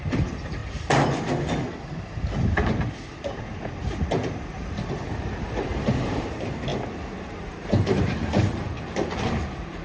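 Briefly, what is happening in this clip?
Mack LEU garbage truck running at low speed.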